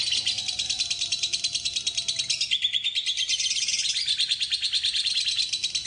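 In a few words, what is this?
lovebird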